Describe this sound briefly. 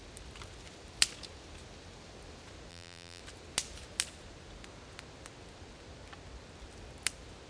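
Dry wood kindling and shavings snapping with sharp cracks at irregular intervals.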